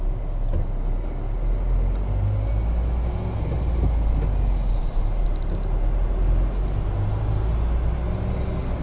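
Steady low rumble of a car's engine and tyres on a wet road, heard from inside the cabin while driving slowly, with a few short hisses near the end.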